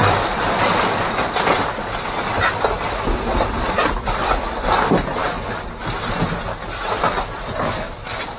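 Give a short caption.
Plastic trash bags rustling and crinkling as hands dig through them, with occasional small knocks from handled boxes and cases.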